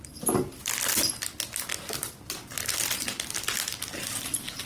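Clear plastic packaging of a set of push pencils crinkling and crackling as it is handled and pulled open by hand, with the loudest crackle about a second in.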